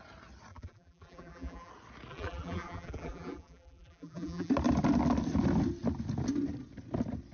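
Green apples tumbling out of a tipped enamel bucket into a plastic bowl, a loud rumbling clatter of many fruits landing at once about four and a half seconds in that lasts a few seconds. Before it comes quieter scuffing, as of footsteps on a dirt yard.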